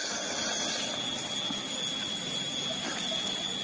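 Steady high-pitched insect drone of a tropical forest, with a few faint soft ticks of chewing.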